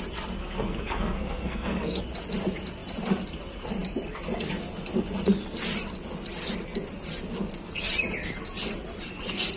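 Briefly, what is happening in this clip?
Hand-milking of a cow by two milkers: uneven squirts of milk into a steel bucket already well filled with frothy milk, with a steady high ringing tone that comes and goes.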